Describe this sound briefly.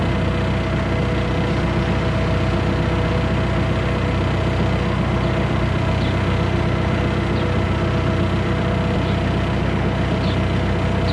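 Narrowboat's inboard diesel engine running steadily at cruising speed.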